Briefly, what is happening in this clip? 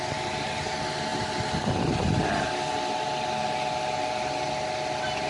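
A steady machine-like hum of several fixed tones runs underneath. Three short bouts of handling noise, knocks and rubbing, come as a titanium motorcycle exhaust is picked up and turned over by hand.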